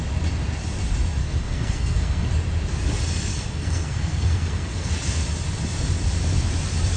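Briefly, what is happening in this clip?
Empty rock hopper cars of a Union Pacific freight train rolling past, their steel wheels rumbling steadily on the rails, with a high steady wheel squeal.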